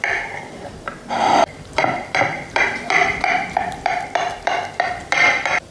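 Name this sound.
knife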